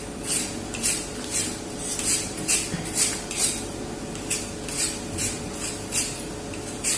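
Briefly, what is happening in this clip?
A hand-held vegetable peeler scraping the skin off a raw potato.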